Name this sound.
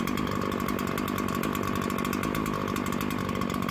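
petrol engine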